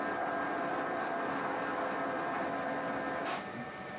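Zebra ZXP Series 8 card printer feeding a moistened cleaning card through its rollers: a steady motor whir with a sharp click about three and a half seconds in, after which the running goes quieter.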